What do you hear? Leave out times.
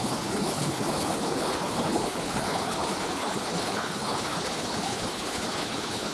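Wuppertal Schwebebahn suspension-railway cars running along the overhead steel track.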